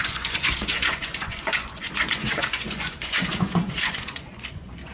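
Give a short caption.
Two puppies eating dry kibble from plastic slow-feeder maze bowls: a steady run of rapid, irregular clicking and rattling as kibble knocks against the plastic.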